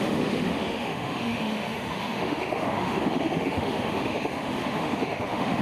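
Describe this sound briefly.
Express train of electric locomotive and LHB coaches running through a station at about 120 km/h: a loud rush of wheels on rail with clickety-clack over the joints.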